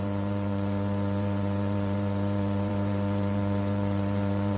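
Steady electrical mains hum: a low, even buzz with many overtones and no change.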